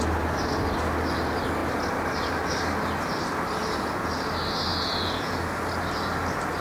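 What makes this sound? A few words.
bird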